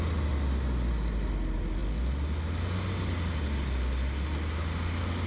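Heavy engines running hard under load: a Tata 1613 CNG truck straining to pull out of soft sand while a crawler excavator's engine works to push it from behind. Steady deep drone throughout. The truck lacks the power to climb out with its load, which the owner puts down to its running on CNG.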